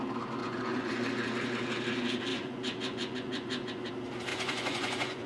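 A drill press runs steadily while a Forstner bit bores into wood in short feeds, taking a little and backing off. A rapid rattle comes in twice, around halfway and near the end, as the bit cuts.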